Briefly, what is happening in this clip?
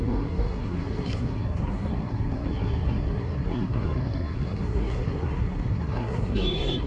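Strong wind buffeting the camera microphone while cycling, a steady low rumble.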